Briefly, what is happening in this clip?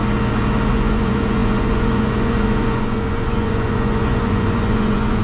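Cat 953C track loader's diesel engine running steadily, its muffler broken.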